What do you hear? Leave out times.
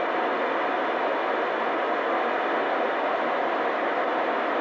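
Steady static hiss from a 2-metre amateur FM transceiver's speaker with the squelch opened. No station is coming back on the frequency.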